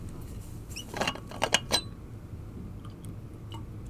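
A steel water bottle being picked up and its cap worked open: a quick run of small clicks and scrapes about a second in, then a few faint ticks.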